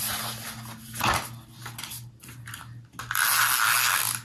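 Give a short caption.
Paper strips rustling and being handled on a cutting mat.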